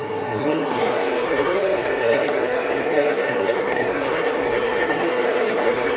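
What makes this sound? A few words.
lathe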